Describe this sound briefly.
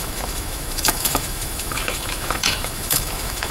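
Sparse, faint clicks and taps from hand work at the final drive of a Kubota KX040-4 mini excavator, as a gear-oil pump hose is fitted to the fill port.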